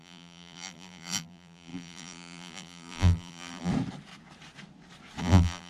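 Metal automatic-gearbox oil cooler pipes with banjo fittings clinking and jangling as they are handled in gloved hands, with a few light clicks and two dull knocks, one about halfway and one near the end.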